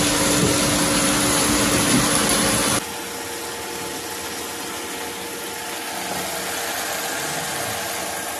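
Steady sizzle of onion, tomato and peas frying in a kadhai on an induction cooktop. The sound drops suddenly to a quieter level about two and a half seconds in.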